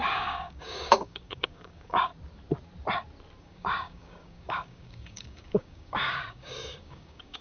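Puppy giving short, high-pitched yelps about once a second, with faint ticks between them.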